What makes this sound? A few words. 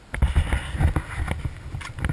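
wind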